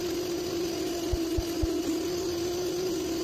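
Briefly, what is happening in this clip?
Hercules sliding compound miter saw running with a steady motor whine as its blade cuts through a wooden board.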